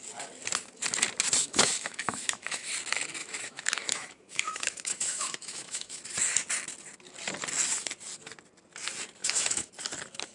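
A sheet of lined notebook paper being handled and folded close to the microphone, with irregular crinkling and rustling and sharp crackles throughout.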